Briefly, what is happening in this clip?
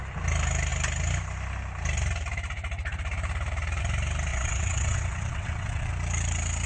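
Swaraj 744 FE tractor's three-cylinder diesel engine running steadily under load as it pulls a disc harrow through the soil.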